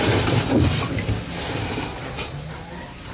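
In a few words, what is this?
water splashing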